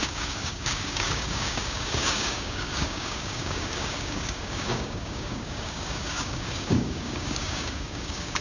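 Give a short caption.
Large clear plastic bags stuffed with goods rustling and crinkling as they are handled and shoved into a car.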